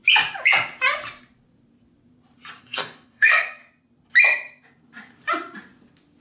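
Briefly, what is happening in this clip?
Australian Terrier barking: about ten short, high-pitched barks in uneven bursts.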